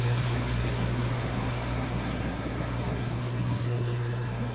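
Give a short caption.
An engine idling steadily, giving a loud, constant low hum.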